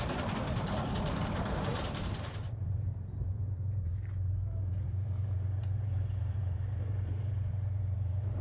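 An armoured vehicle's engine running loud, with men's voices over it. After a cut, about two and a half seconds in, a steady low engine drone goes on, with a couple of faint clicks.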